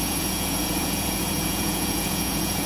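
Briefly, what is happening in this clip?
Siemens front-loading washing machine in its spin cycle.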